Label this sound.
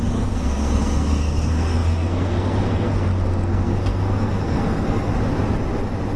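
fire engine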